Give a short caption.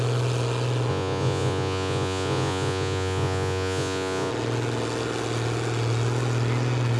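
John Deere farm tractor's diesel engine running at low revs.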